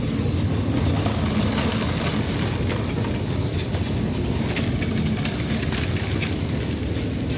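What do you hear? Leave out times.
Motorised Lego trains running on plastic track: a steady motor hum and wheel rumble, with a few faint clicks as a train passes close by.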